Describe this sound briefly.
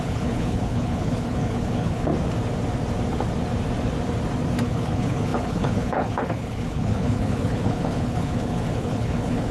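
Steady low mechanical hum of the restaurant's background machinery.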